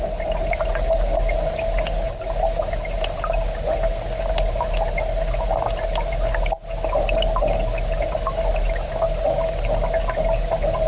Sint Jacobiparochie, The Netherlands - water drains back to the wadden sea - hydrophone
hydrophone recording of water draining back from the high tide into the sea
11 November